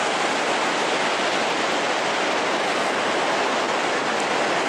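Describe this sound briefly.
Heavy surf breaking on a sandy beach: a steady, unbroken rushing of waves.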